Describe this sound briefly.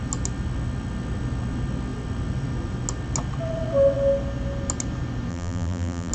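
Sparse computer mouse clicks, several in quick pairs, over a low steady room hum.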